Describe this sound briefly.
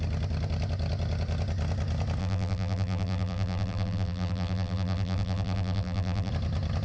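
1200 cc V4 engine of a 2000 Yamaha VMAX idling through its modified exhaust: a steady, deep, even low note.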